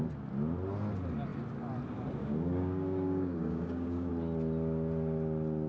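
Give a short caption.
Track-day cars lapping a racing circuit, heard from the spectator stands.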